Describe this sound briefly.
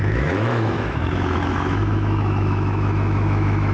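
A motor or engine running loudly with a steady pitched hum.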